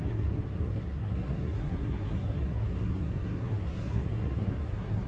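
Black kitten purring steadily as its head is stroked: a low, continuous rumble.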